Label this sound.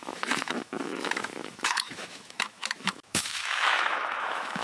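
rifle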